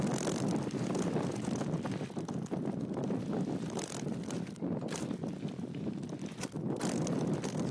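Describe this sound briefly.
Wind noise on the microphone mixed with tyres rumbling over a loose dirt and gravel track during a mountain-bike descent, with scattered knocks and rattles from the bike over bumps.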